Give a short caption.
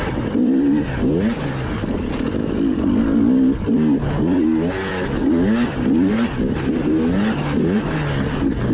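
Rally car engine revving hard at full load, its pitch climbing and dropping again and again through gear changes and throttle lifts.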